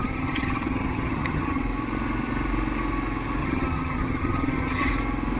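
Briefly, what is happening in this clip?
ATV engine running steadily under load as the quad climbs a rough hillside, heard from on board, with rattles from the machine.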